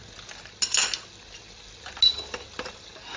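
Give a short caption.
Porcelain teacups and a teaspoon clinking and clicking lightly.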